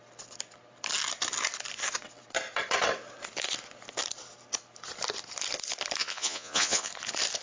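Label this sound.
card pack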